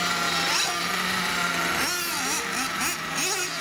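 Several radio-controlled model cars racing round a track, their motors whining up and down in pitch as they accelerate and brake, several at once. A steady low drone runs underneath.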